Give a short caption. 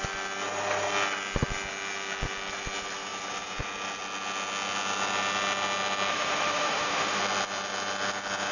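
Spindle moulder running with a steady whine as its spinning cutter shapes the edge of a wooden board fed by hand along the fence.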